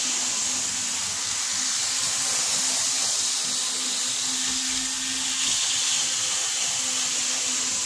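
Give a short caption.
Model trains running round the track: a steady whirring hiss with a faint low hum underneath, the model Class 70 locomotive pulling East Coast carriages among them.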